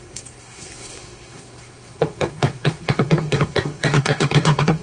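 Slotted plastic spatula chopping scrambled eggs rapidly in a frying pan. After a couple of seconds of faint sizzling, a fast run of sharp knocks, about six a second, as the spatula hits the pan and the pan shakes on the electric stove.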